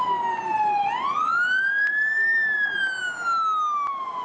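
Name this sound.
siren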